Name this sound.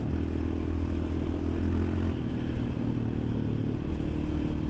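ATV engine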